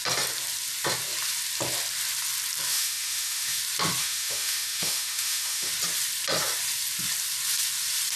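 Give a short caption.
Chopped vegetables (carrot, leek, zucchini and onion) sizzling in oil in a frying pan, with a wooden spatula knocking and scraping against the pan as they are stirred.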